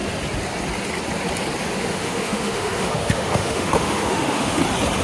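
Steady rush of flowing water over rocks, with a faint tap about four seconds in.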